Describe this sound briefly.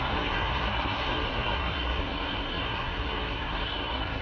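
Motorcycle riding on the road: engine running under road and wind noise.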